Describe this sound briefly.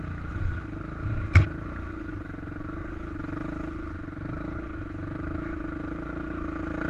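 Dirt bike engine running under throttle on a rough dirt trail, with sharp knocks and clatter from the bumps.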